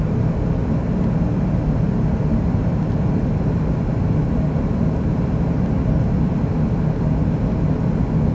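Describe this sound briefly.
Steady, loud mechanical noise: an even rush with a strong low hum, like a machine or fan running.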